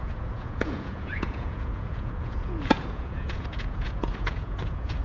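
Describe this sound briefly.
Tennis rackets striking the ball in a rally on a clay court.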